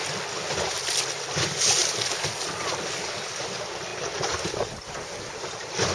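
Gusty wind buffeting the microphone over the wash of choppy sea water.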